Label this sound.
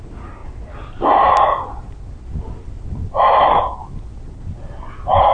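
breathing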